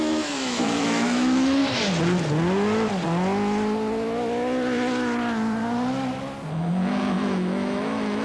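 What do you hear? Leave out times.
Ford Escort Mk2 rally car's engine revving hard on a gravel stage. Its pitch drops sharply a few times and climbs again, with gravel hiss underneath.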